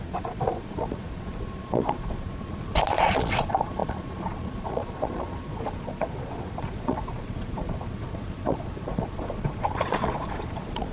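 Scattered knocks and rattles of a freshly caught jack crevalle being handled in a jon boat, with one loud clatter about two and a half seconds in.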